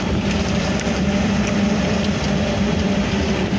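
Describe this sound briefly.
A vehicle's engine running steadily on the move, over continuous road and wind noise.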